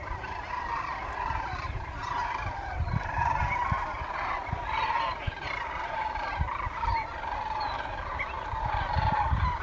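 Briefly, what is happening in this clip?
A large flock of geese calling continuously, many overlapping honks at once, with low rumbling gusts underneath.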